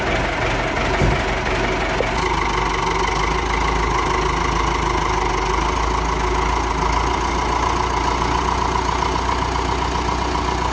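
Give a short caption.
Ford farm tractor's diesel engine running steadily just after starting.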